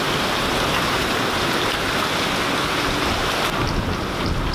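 Hurricane-force wind blowing across the microphone: a loud, continuous rush of wind noise with heavy low buffeting. The high hiss thins a little near the end.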